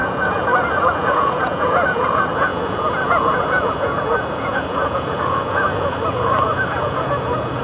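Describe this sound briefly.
A large flock of Canada geese honking continuously, with many overlapping calls merging into a steady chorus.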